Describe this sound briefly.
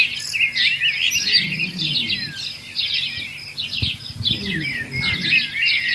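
A flock of small birds chirping and twittering without a break, a dense chatter of rapid high chirps.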